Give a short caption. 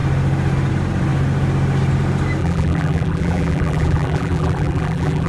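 The ride train's engine running at a steady pace as the train rolls along, a constant low drone with a rumbling haze over it, heard from on board.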